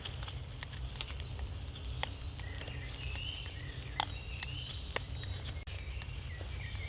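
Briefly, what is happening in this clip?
Knife blade scraping at charred fungus, with sharp, irregular clicks and scratches as the burnt material is picked out. Small birds chirp in the background over a low, steady outdoor rumble.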